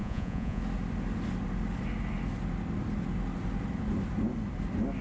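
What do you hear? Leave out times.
A steady engine drone at idle, with voices talking in the background.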